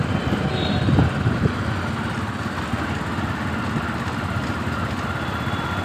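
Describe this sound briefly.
Motorbike running steadily on the road, with wind rumbling on the microphone and a faint steady whine.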